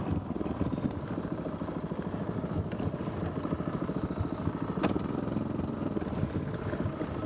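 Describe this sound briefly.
Small motorcycle engine running steadily under way.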